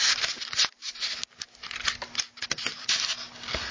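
Irregular rustling, scratching and clicking of a handheld camera being handled and moved, with no guitar being played, over a faint steady hum.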